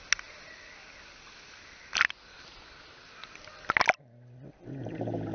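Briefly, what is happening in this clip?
Pool water lapping and splashing around a waterproof camera at the surface, with a few sharp splashes.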